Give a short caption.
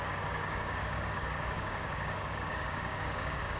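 Heavy truck engine running steadily at an even pitch, from a truck loaded with concrete.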